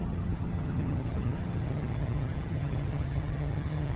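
Beech C-99 Airliner's twin Pratt & Whitney Canada PT6A turboprops in climb power, heard from below: a steady low propeller drone over an engine rush, its pitch stepping slightly lower as the aircraft moves away.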